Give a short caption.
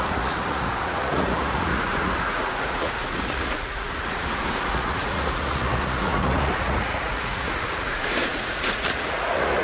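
Wind rushing over an action camera's microphone while sliding down a groomed snow slope, with the steady hiss and scrape of edges over packed snow.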